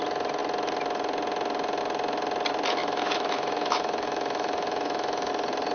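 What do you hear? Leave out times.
A steady droning hum with several held tones, unchanging throughout, flecked with scattered faint clicks.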